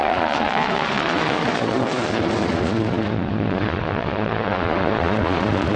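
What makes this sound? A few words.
jet engine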